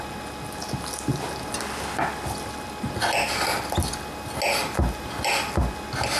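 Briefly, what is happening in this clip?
Kitchen utensils knocking, clinking and scraping against pots and dishes while risotto is cooked, in irregular taps.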